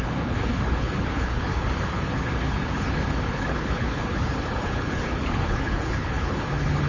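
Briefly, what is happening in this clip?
Steady low background rumble with a faint high steady tone over it.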